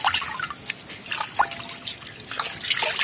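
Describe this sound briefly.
Water splashing and trickling as pieces of raw tuna are rinsed by hand in a metal basin, in many short irregular splashes.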